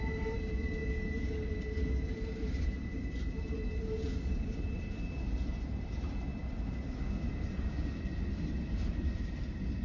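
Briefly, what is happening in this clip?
Freight train cars rolling past: a steady low rumble of steel wheels on rail.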